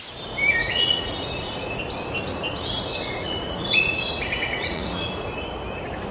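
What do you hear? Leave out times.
Birds chirping over a steady high insect drone in forest.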